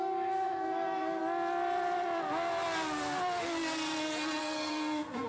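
Racing longtail boat engines running flat out as the boats speed past, a loud, high, steady engine note. A hiss of spray joins it as a boat passes close, and the pitch falls slightly about three seconds in as it moves away.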